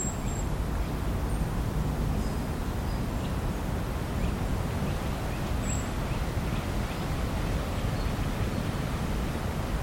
berlin, grunewald: friedhof grunewald-forst - the city, the country & me: grunewald forest cemetery
at the grave of christa päffgen (better known as "nico"), looks like a haunted place
stormy afternoon, trees swaying in the wind
the city, the country & me: august 25, 2013
Berlin, Germany